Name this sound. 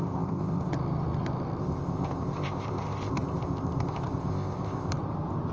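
cat eating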